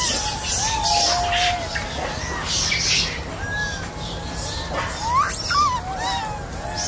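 Animals calling: many short high calls that rise and fall in pitch, several overlapping, with a steady low rumble beneath.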